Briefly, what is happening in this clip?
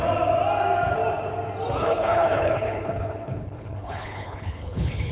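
Basketball dribbled and bouncing on a hardwood gym floor during play, with voices of players and spectators calling out, echoing in a large sports hall.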